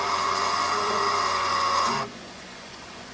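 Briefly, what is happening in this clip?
A camera's internal mechanism groaning.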